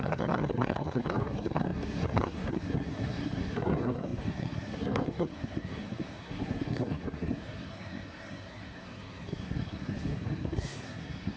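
Freight train's covered hopper cars rolling past close by: a steady, loud rumble of steel wheels on rail with repeated sharp clacks, easing a little about two-thirds of the way through before building again.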